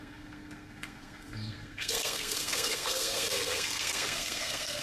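Kitchen tap running water into a rice cooker's inner pot of rice, turned on about two seconds in and shut off at the end; the water splashes steadily as it fills the pot.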